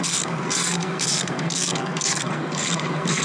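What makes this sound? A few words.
ratchet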